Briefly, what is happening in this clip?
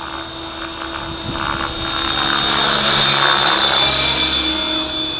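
Kasama Dune 600 RC helicopter in flight, its steady high-pitched motor and rotor whine rising and falling as it flies past.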